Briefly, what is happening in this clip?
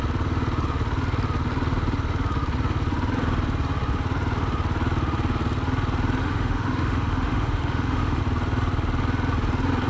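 Trail motorcycle engine running at a steady pace as the bike rides along, with no sharp revving or stops.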